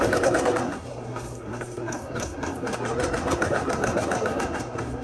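Domestic electric sewing machine running at a steady speed with a fast, even clatter of stitches as it sews a short eighth-inch line beside a pressed-open seam. It eases off a little about a second in, then carries on until it stops near the end.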